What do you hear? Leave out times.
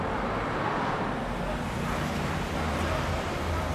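Street ambience.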